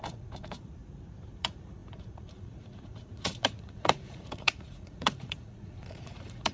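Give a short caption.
Latches of a Lenovo ThinkPad X1 Carbon Gen 9 bottom cover clicking into place as hands press the cover down around its edges: scattered sharp clicks, singly and in small clusters, over a steady low hum.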